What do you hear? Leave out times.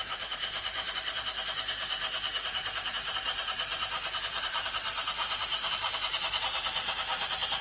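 Märklin H0 model freight train, drawn by a model steam locomotive, running along the layout's metal track.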